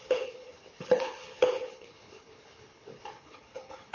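A metal spoon tapping three times on the Thermomix's stainless-steel mixing bowl, each tap with a short metallic ring, as a spoonful of paprika is knocked in. Fainter knocks follow near the end.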